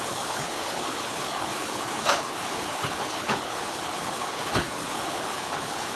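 Kitchen tap running steadily into the sink, with a handful of clinks and knocks of dishes being handled, the loudest about two and four and a half seconds in.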